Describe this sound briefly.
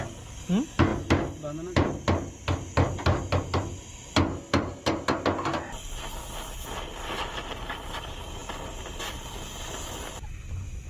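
Oxy-acetylene welding torch hissing steadily as it gas-welds a truck cabin's steel panel.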